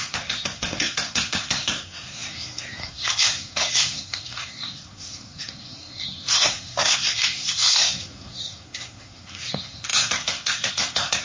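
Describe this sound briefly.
Kitchen knife finely chopping banana flower on a cutting board.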